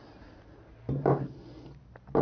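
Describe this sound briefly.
Handling noise from a 3.5-inch hard disk and its ribbon cable being moved and stood upright on a wooden surface: a faint click.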